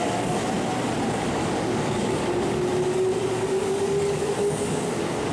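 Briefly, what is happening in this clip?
JR Central 313 series electric multiple unit moving at a station platform: a steady rumble of train running noise.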